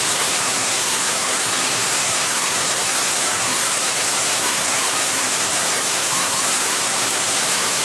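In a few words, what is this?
creek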